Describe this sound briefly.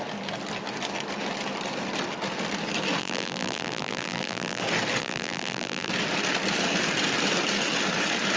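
Model railway locomotives running on the track: the whine of their small electric motors and the rattle and clicking of wheels over the rails.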